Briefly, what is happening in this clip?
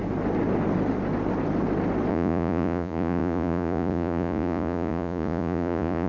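Test centrifuge spinning at high speed: a steady rushing machine noise.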